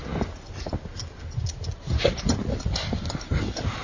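Footsteps crunching in fresh snow: a series of soft, irregular steps.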